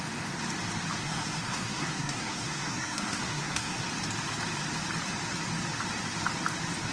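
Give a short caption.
Breaded chicken pieces deep-frying in a pan of hot oil: a steady sizzle with scattered small crackles.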